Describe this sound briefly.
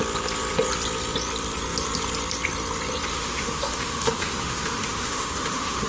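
Water splashing in uneven bursts onto a homemade spoon-bladed water wheel and into the basin below.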